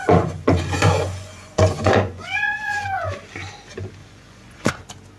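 A domestic cat meowing twice: a short call at the start and a longer meow about two seconds in, each rising then falling in pitch. Between them come several sharp clicks and knocks, a metal spoon striking the steel pot as the dal is stirred.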